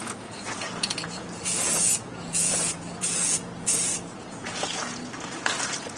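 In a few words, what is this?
spray can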